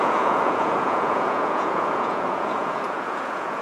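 Steady rushing road and wind noise of a car travelling at speed with the side window open, growing gradually quieter.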